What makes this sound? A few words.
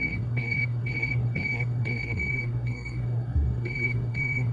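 multimeter beeper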